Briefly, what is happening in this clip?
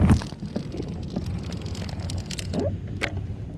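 Handling noise from a kayak angler's spinning rod and reel: irregular clicks and short swishes.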